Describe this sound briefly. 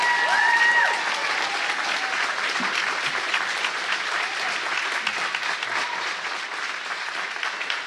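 Audience applauding: dense, steady clapping.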